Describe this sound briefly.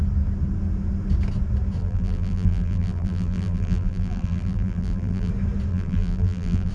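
Steady low rumble with a constant hum aboard a parked Embraer E145 airliner.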